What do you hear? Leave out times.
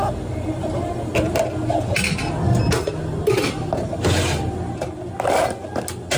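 Drink-making clatter at a bubble tea counter.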